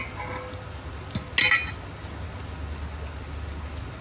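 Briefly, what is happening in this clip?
Metal pot lid clinking against a cooking pot as it is lifted off.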